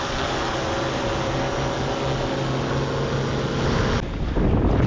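Swellpro FD2 fishing drone's propellers running with a steady, even hum. About four seconds in, the hum gives way suddenly to a rougher, lower rushing noise.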